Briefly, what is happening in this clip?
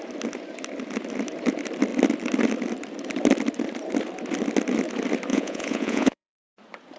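Mountain bike riding a bumpy dirt trail, heard through a bike-mounted action camera: a constant rattle and crackle of the camera jolting over the ground.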